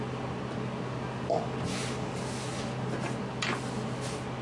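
A hand sweeping and rubbing through flour on a countertop. A sharp knock comes about one and a half seconds in, the loudest sound. A lighter, brighter knock follows about two seconds later, with soft swishing in between, over a steady low hum.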